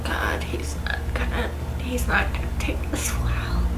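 Soft whispered speech in short fragments over a low steady hum.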